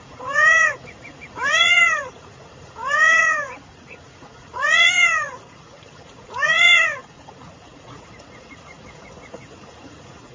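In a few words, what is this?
cat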